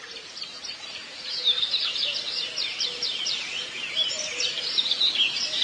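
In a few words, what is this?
songbird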